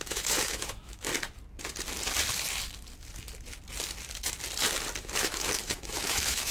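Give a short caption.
Foil trading-card pack wrappers (Donruss Optic baseball packs) being torn open and crumpled by hand: irregular crinkling and tearing rustles, one after another.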